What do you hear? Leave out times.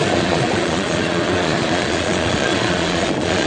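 Freight train tank cars rolling past close by: a steady rumble of wheels on the rails that holds even throughout.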